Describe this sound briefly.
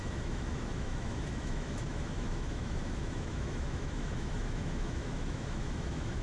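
Steady flight-deck noise in a Boeing 787-9 on approach at about 2500 ft: an even rush of airflow and air conditioning, strongest in the low end, with a faint steady high tone above it.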